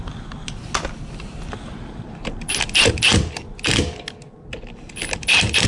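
Cordless power driver run in several short bursts on the sprocket bolts of a 125 cc Grom-clone motorcycle, starting about two and a half seconds in, after a few light ticks of tool contact.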